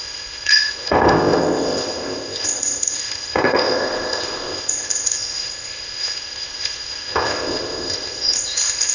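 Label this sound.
bang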